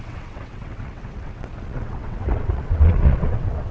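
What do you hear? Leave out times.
Field recording of a thunderstorm: steady rain with occasional close drops ticking.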